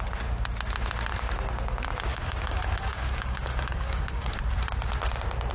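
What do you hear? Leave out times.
Rapid, irregular shots of blank gunfire from a staged battle, in places coming close together like bursts, over the steady low hum of a running vehicle engine.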